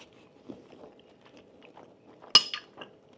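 Someone eating chili: faint small spoon and mouth sounds, then one sharp ringing clink of a spoon against the dish about two and a half seconds in.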